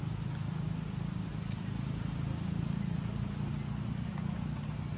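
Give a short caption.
Steady low drone of a running engine.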